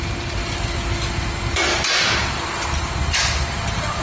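A shop car lift's motor hums as it raises the car, then stops, followed by two sharp metallic clanks about two seconds in and a fainter one near three and a half seconds, with a steady low rumble of the shop underneath.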